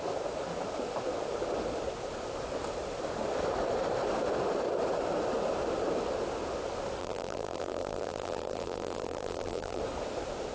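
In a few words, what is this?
sea waves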